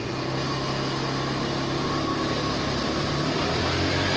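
Steady low mechanical hum with a fainter higher whine in an underground car park; the low tone drops slightly in pitch about three and a half seconds in.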